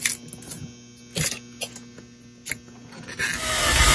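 Sparse light clicks and rustles of electrical cables being handled and pushed through a wiring run. Near the end a rush of noise with a low rumble swells up and takes over.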